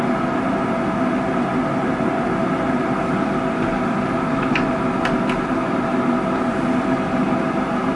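Steady electrical hum with a faint whine over a light hiss, with a couple of faint ticks about four and a half to five and a half seconds in and another near the end.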